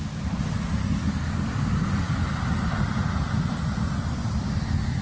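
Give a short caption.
Soda Springs' captive geyser jetting water steadily from its capped vent, making a continuous rushing noise, with a heavy low rumble of wind buffeting the microphone.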